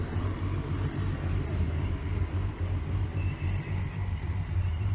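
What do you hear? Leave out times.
Model train of two diesel locomotives pulling trailer-on-flatcar freight cars, passing close by. There is a steady engine-like rumble and the sound of wheels rolling on the track.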